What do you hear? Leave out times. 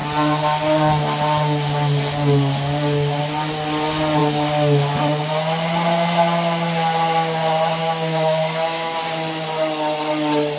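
Electric random orbital sander switching on and running steadily against plywood, smoothing body filler on a wooden window box before priming.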